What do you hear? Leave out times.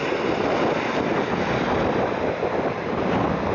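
Boeing 777-200ER jet engines on the landing rollout: a steady, loud jet roar with a faint high whine over it.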